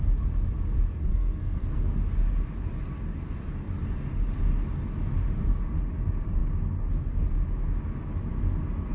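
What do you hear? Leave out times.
A car driving at low speed along a town street: a steady low rumble of engine and tyre noise.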